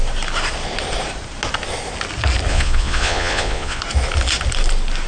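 Hands rolling a tight, stretchy rubber sleeve along a motorcycle handlebar grip: irregular rubbing and rustling with small ticks and a few dull low thumps.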